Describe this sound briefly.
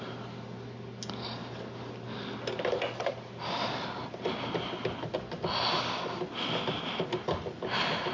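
Hard plastic parts of a Miele canister vacuum's lid housing being handled and fitted together by hand: frequent irregular clicks, knocks and scraping, over a low steady hum.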